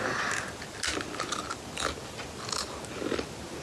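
Someone chewing a crunchy potato crisp with the mouth close to the microphone: faint, with a few sharp crunches roughly a second apart.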